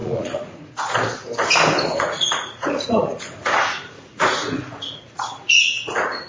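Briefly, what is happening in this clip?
A table tennis rally.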